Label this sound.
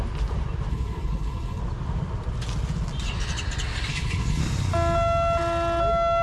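freight train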